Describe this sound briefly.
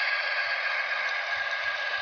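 Sound decoder of a model Köf diesel shunting locomotive playing a steady diesel engine running sound through the model's tiny loudspeaker, thin with no bass, growing slowly fainter as the train moves away. A few soft low knocks come under it.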